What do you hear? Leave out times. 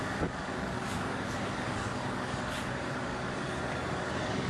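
A crane truck's diesel engine runs steadily while it powers the truck-mounted crane.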